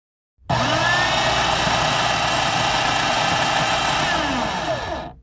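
Electric coffee grinder running in one burst of about four and a half seconds, starting about half a second in: the motor rises in pitch as it spins up, runs steadily and loudly, then falls in pitch as it spins down and stops.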